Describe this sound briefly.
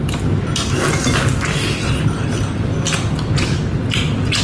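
Cooked tiger prawns being peeled by hand and eaten up close: irregular sharp crackles and clicks of shell breaking and crunching, with chewing, over a steady low hum.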